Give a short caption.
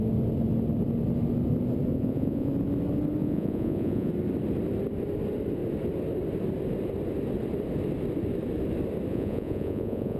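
A car engine running while driving, over heavy road and wind noise.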